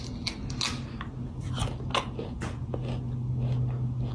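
Biting and chewing a chunk of raw ginger root: irregular crisp crunches, the loudest about a second in, thinning to occasional clicks as the chewing goes on. A low steady hum comes in during the second half.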